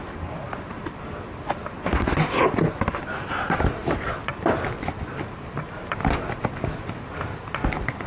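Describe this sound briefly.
Handling of a cardboard-and-plastic blister pack.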